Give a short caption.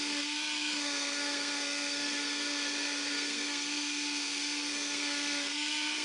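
Dremel rotary tool with a right-angle attachment and an abrasive cutoff wheel running at speed, grinding a flat spot into a brushless motor's metal shaft for the collet's set screws. It makes a steady whine over a grinding hiss, shifting slightly in pitch a few times as the wheel bears on the shaft.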